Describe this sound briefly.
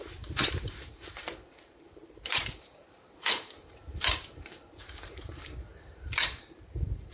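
Hand pruning shears snipping through the stems of a low edging hedge.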